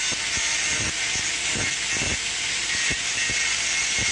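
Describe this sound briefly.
Electric angle grinder grinding a stainless steel pipe weld joint, a loud steady grinding noise.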